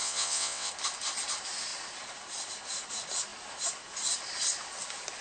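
Pencil strokes scratching faintly over pastel-covered paper while shading. The strokes come quickly at first, then more spaced out.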